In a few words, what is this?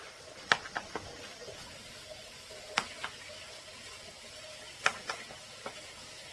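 clicks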